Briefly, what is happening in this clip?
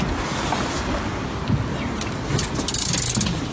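Fishing reel clicking and ratcheting as a hooked shark is played on a taut line.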